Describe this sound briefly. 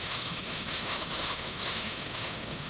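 Plastic food-prep glove crinkling and rustling as a hand squeezes and crumbles pickled pork sausage in an aluminium pot.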